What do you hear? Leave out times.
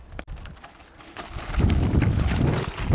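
Mountain bike coming down a rocky trail right past the microphone: tyres crunching over loose stones and the bike rattling.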